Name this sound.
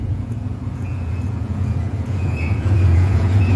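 machine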